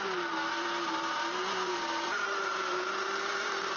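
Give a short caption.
A table saw running as it rips a sheet of quarter-inch birch plywood.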